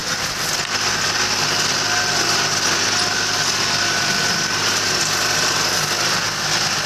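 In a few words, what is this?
tractor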